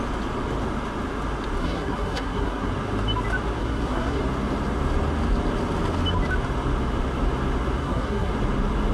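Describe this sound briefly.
Car cabin road noise: a steady low engine and tyre rumble as the car pulls away from a near stop and speeds up to about 30 mph.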